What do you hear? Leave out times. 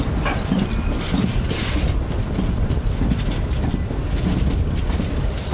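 Alaska Railroad passenger train running along the track, with a steady rumble and continual clacking of the wheels over the rails.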